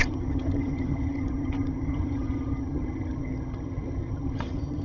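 Steady low hum with wind rumbling on the microphone on a small fishing boat, broken by a single sharp click about a quarter second in and a fainter click near the end.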